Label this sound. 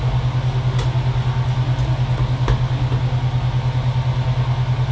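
hum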